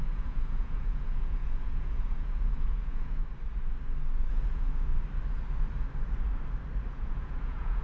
Driving along the IDR, Reading, UK - Driving along the IDR and passing under the really noisy bridge
This is the sound of driving around the Internal Distribution Road in Reading. I know traffic sounds are generally frowned upon, but since they are such a regular feature of daily life I often wonder what can be gained by analysing and documenting them? At 01:25 you hear a specially echoey resonance; this is the sound I think of passing underneath the railway bridge. It's thrillingly loud under there and as a pedestrian of the city, the only way I can deal with it is to reframe it as a permanent noise installation created by some Futurist machine enthusiast. In fact re-imagining it as this means I enjoy the sudden burst of noise when I pass beneath it, because it is a reminder that with imagination I can change how I feel about any sound.
21 March 2014